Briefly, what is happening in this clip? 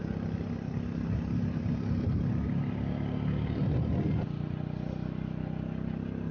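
Motorcycle engine running under way, carrying a rider and passenger up a winding hill road.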